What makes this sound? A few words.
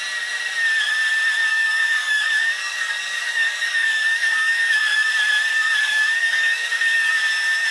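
angle grinder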